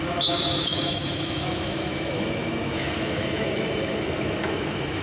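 Sports shoes squeaking on a wooden hall floor as players walk and shift their feet: a high-pitched squeak about half a second in lasting nearly a second, and a shorter one a little after three and a half seconds. A steady background hum runs underneath.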